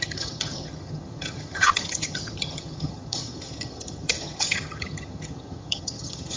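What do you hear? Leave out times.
Batter ingredients going into a stainless steel mixing bowl by hand: scattered light taps and clicks.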